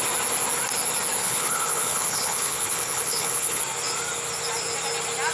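Insects trilling steadily in vegetation, a high, fast, even pulsing that eases slightly about four seconds in. A single sharp click comes about a second in.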